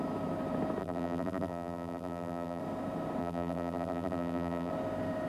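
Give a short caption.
Steady engine drone: several held tones over a noisy rumble.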